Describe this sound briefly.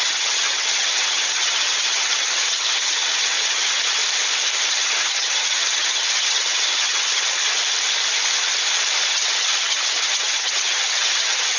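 Heavy rain falling on a car, heard from inside the cabin as a steady, even hiss.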